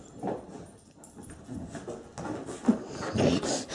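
A small puppy's breathing and scuffling sounds as it squirms and rolls on a carpet, irregular and growing louder about three seconds in.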